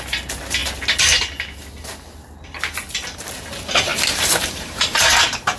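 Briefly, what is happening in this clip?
Metal clanking and rattling from a pickup-truck crane mast with a hand winch as it is lifted and carried.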